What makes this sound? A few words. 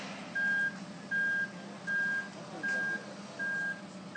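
travel lift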